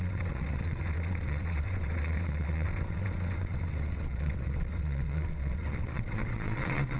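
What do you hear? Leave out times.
Engine of an off-road race machine heard onboard, running hard under throttle the whole time.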